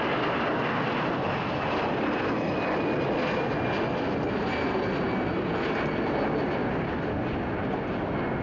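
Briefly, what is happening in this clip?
Airbus A320 jet engines at take-off thrust, a loud rushing roar with a whine that slowly falls in pitch as the jet climbs away.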